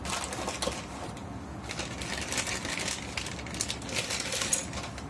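Unpacking noises as a pneumatic crimper is taken out of its cardboard box: packaging rustles in irregular bursts, with a few small clicks and knocks of the tool being handled.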